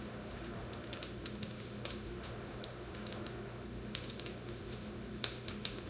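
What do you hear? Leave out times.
Origami paper being folded and creased by hand: scattered soft crinkles and crisp little clicks as the sheet is bent and pressed, over a faint steady hum.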